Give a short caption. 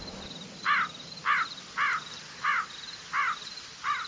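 Nature-ambience sound for the logo card: a faint, even cricket-like chirping keeps up throughout.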